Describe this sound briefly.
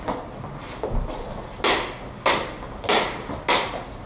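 Polycarbonate LED lightsaber blades clacking together in a steady strike-and-block drill.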